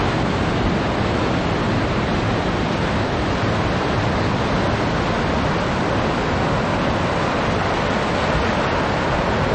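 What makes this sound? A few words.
noise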